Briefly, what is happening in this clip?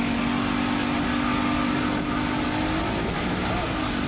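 Mercury 200 two-stroke outboard running with the boat under way.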